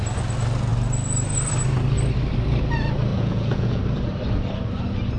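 Motor vehicle engine running with a steady low hum. A thin high-pitched whine sounds briefly during the first two seconds.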